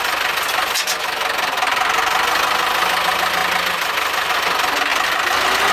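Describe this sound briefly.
Diesel tractor engine running and revving up and down as its front loader lifts and tips manure into a spreader trailer, with a few sharp clanks.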